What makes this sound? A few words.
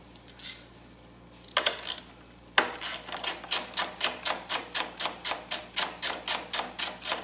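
ratchet wrench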